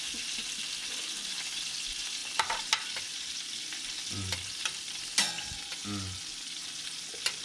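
Fish sizzling in its hot juices in a glass baking dish in a 400-degree oven, a steady hiss. A metal spoon clinks sharply against the dish a few times as the juices are basted over the fish.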